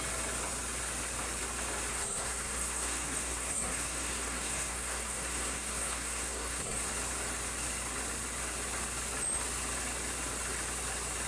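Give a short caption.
Borewell drilling rig and its air compressor running steadily.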